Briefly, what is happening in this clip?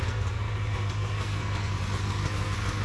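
Taiga Varyag 550 snowmobile engine running steadily.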